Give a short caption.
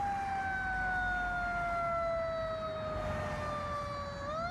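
Fire engine's siren wailing as the truck approaches and passes: one long tone that falls slowly in pitch.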